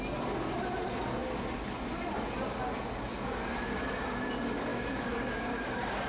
R. Dr. Almeida Lima - Mooca, São Paulo - SP, 03164-000, Brasil - REAL Starbucks audio
cafeteria starbucks anhembi morumbi mooca